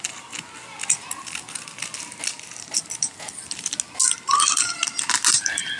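Thin plastic food packet crinkling and rustling as it is handled and pulled open, with scattered faint clicks at first and louder crisp crackling from about four seconds in.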